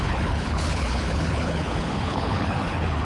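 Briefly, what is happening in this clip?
City street traffic.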